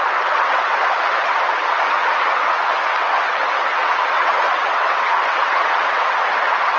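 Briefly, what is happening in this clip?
Shallow rocky stream flowing over small cascades: a steady, even water noise that does not change.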